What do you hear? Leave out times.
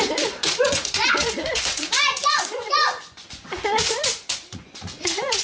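Bubble wrap popping in quick, dense pops as children run and stomp along a strip of it on the floor, with children's squeals and laughter over it.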